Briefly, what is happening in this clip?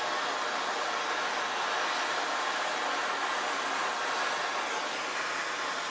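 Handheld gas soldering torch burning with a steady hiss, heating a fluxed copper sweat joint on a new water valve until it is hot enough to take solder.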